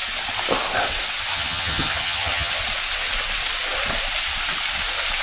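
Steady outdoor ambience: an even high hiss with a low rumble underneath and a few faint knocks.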